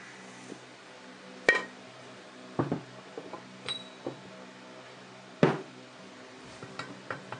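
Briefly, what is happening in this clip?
Hammer knocking on steel milling-head parts.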